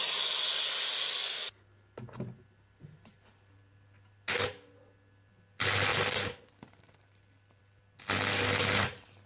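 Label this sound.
angle grinder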